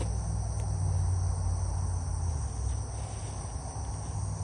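Steady chorus of insects, a continuous high-pitched trill, over a low rumble that eases off a little past halfway.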